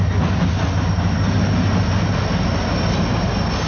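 CN SD40-2 diesel locomotive passing close by, its EMD two-stroke V16 engine running with a loud, steady low rumble.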